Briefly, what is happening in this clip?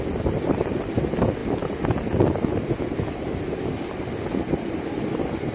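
Wind buffeting the microphone, a low, uneven noise that rises and falls in small gusts, with ocean surf breaking on the beach behind it.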